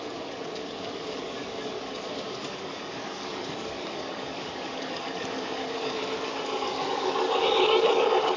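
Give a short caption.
Model train running on the layout's track, a steady mechanical whirring clatter of wheels and motor heard from a camera riding on the train.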